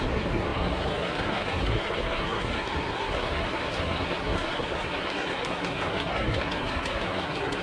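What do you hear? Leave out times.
A whole fish deep-frying in a wok of hot oil, sizzling and crackling steadily with a low rumble beneath.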